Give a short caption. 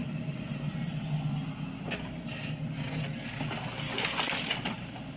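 Diesel engine of a SANY mini excavator running steadily while it works.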